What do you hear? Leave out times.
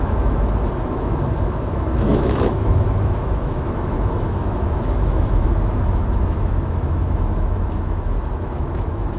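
Car driving on rain-wet roads: a steady low rumble of engine and tyres.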